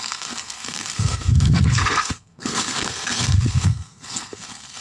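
Plastic bubble wrap crinkling and rustling as hands pull it off a packaged item, with dull rubbing and handling noise twice. The sound briefly cuts out about halfway.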